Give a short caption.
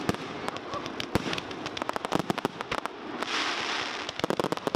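Fireworks display: aerial shells and multi-shot launches going off in a dense string of booms, pops and crackle with no break.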